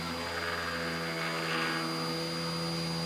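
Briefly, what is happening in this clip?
CNC machine's 48 V, 400 W DC spindle motor running steadily, held near 5,000 RPM by its PWM speed controller, with a 1/8-inch bit milling a pocket in aspen.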